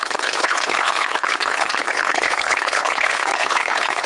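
A group of people applauding, steady hand-clapping.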